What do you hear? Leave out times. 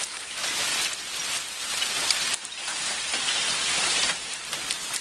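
Rain falling during a thunderstorm: a steady hiss with many small ticks of drops striking close by.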